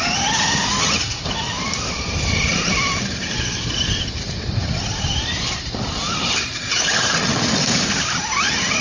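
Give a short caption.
Brushless-converted Traxxas E-Maxx RC monster truck (6-pole 1900kv motor on a 4-cell pack) driving on a dirt track: the motor's whine rises and falls in pitch with the throttle.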